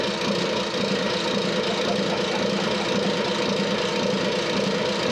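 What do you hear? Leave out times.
Pickup truck engine idling steadily.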